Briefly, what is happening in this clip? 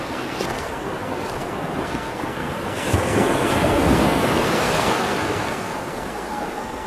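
Small surf breaking and washing up on a sandy beach.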